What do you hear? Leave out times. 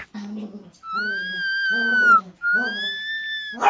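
Shih Tzus play-fighting: two long, high whines over a lower growling voice.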